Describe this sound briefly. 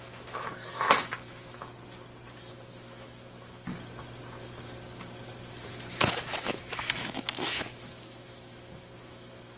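Rustling and clicking handling noise as gloved hands move a small circuit board and its cable wires, with scattered knocks.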